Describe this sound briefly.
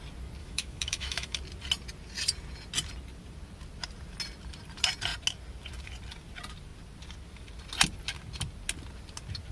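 Irregular small clicks and metallic clinks from steering-wheel hub hardware and wiring being handled and fitted onto the column, a Works Bell short boss and its switch bracket.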